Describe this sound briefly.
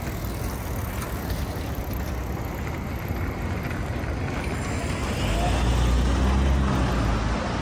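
City traffic noise, a steady hum of road vehicles.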